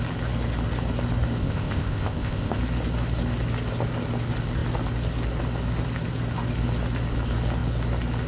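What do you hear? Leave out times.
Doenjang soup with bangpung greens boiling hard in a pan: steady bubbling with many small pops, over a low steady hum.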